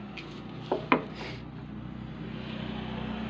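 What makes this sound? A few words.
metal parts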